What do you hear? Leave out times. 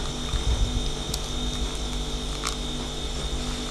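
Hot water poured in a thin stream from a thermos into one side of a yerba mate gourd, faint against a steady electrical hum with a thin high whine, with a few soft ticks.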